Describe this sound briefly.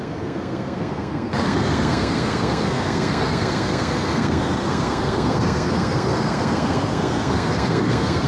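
Steady rushing of a waterfall in flood, heavy brown floodwater pouring over rock ledges.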